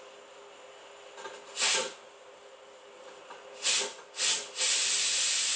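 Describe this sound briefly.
Steam hissing from a pressure cooker's weight valve as it is tipped with a knife blade. There are four short spurts.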